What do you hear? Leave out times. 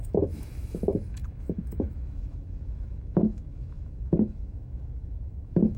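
Slow footsteps.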